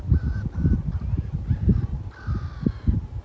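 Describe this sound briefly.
Birds calling.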